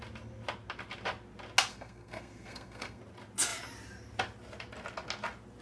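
Irregular clicks and knocks of a plastic 2-liter bottle being handled in a stainless-steel sink, with a brief hiss a little past halfway.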